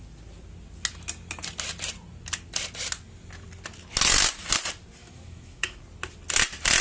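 Cordless impact wrench hammering to loosen a motorcycle clutch centre nut, in two loud bursts about two seconds apart. Before them come light metallic clicks and taps as the socket goes onto the nut.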